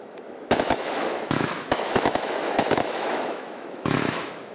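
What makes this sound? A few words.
fireworks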